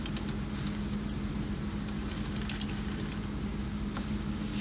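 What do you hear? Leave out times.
Centre lathe running with a steady hum.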